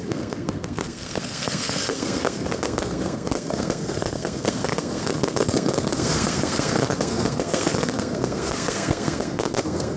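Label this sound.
fireworks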